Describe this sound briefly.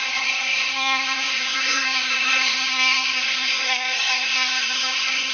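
Parkside 20V cordless oscillating multitool running with a steady buzz as its blade plunge-cuts into a wooden board.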